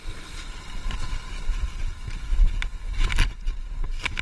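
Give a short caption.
Wind rumbling on the microphone over sea surf washing against rocks.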